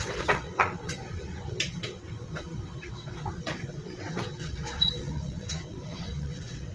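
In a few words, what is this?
air conditioner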